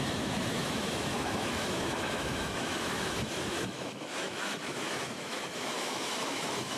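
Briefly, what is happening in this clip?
An intermodal freight train's container wagons passing at speed: a loud, steady rush of wheels on rail.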